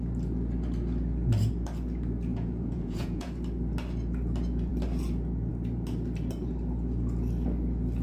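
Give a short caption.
Metal forks and spoons clinking and scraping on plates as people eat, with many short, scattered clicks over a steady low hum.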